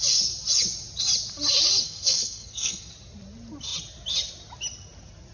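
Baby macaque giving repeated high-pitched squealing cries, about two a second, then thinning to a few scattered cries about halfway through: a hungry infant crying for milk.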